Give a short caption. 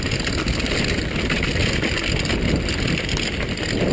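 Mountain bike running fast down a dirt trail: a steady rumble of tyres over the ground and wind buffeting the microphone, with frequent knocks and rattles from the bike over bumps.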